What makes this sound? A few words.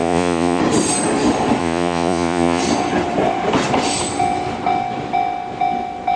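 level crossing bell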